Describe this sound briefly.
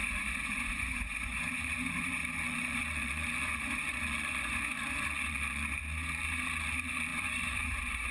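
Mountain bike riding fast down a wet dirt trail, heard from a camera mounted on the bike.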